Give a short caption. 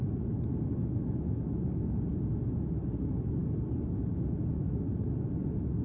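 Steady low rumble of jet engine and airflow noise inside an Airbus A330's passenger cabin.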